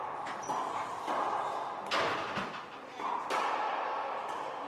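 Racquetball rally: a string of sharp smacks of racquet on ball and ball against the court walls, each ringing in the enclosed hard-walled court, the loudest about two seconds in.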